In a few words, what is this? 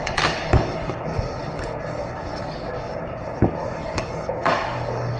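kitchenware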